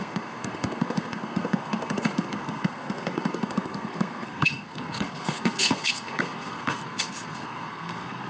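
Basketball dribbled hard and fast, bouncing about four times a second. A single loud bang comes about four and a half seconds in, followed by a few scattered, irregular knocks.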